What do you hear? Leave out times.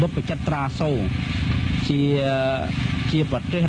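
Speech: a man giving a Buddhist dharma talk in Khmer, talking without a break.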